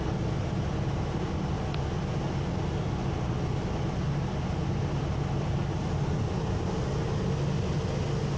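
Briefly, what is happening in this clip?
Steady low rumble of a city bus's engine and cabin heard from inside.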